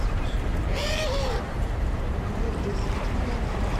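Outdoor seaside ambience: a steady low rumble with faint distant voices, a click at the start, and a short wavering call about a second in.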